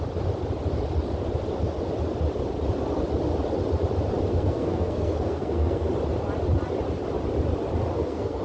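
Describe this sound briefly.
Ocean surf washing in steadily, with wind buffeting the microphone in a low rumble.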